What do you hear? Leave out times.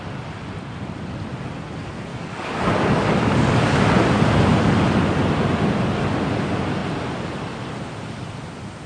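Ocean surf.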